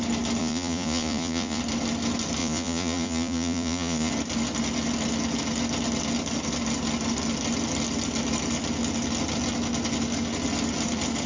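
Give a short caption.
Drag car's engine idling steadily on a chassis dyno, with no revving, while the car is strapped down before a dyno run.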